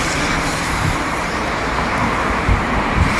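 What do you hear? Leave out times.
Street traffic on wet roads: engines and tyre hiss.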